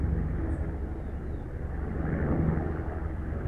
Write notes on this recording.
Comptage des hélicos entre 08h42 et 10h22 sur ce fichier son, soit 1h40 durée: 4 ULM + 1 autogire + 18 hélico tripale + 2 hélicos bipale, soit 23 survols d'aéronef. Parmi les hélicos tripales, 3 de type EC130B4 (similaire H130) et les autres sont des AS350 probablement "B3" Type "Écureuil": les nuisances aériennes se sont intensifié bouffant désormais la seconde partie de la matinée, bien au delà de 9h30 du matin. En janvier février 2020 ça semble un mauvais souvenir, mais c'est par ce qu'il pleut souvent ou que les chinois ont "le rhûme", on n'a pu que constater une dégradation qui a atteint le sommet en novembre 2019, même si les survols font moins de bruit (un peu de précautions tout de même), c'est l'invasion temporelle (ça n'en finit plus) le problème: on n'entend plus la nature, et le carillon est arrêté depuis 2014)... Moins